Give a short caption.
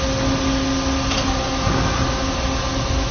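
Steady hum of a powered-up but idle CNC turn-mill lathe, a low drone with a few steady tones.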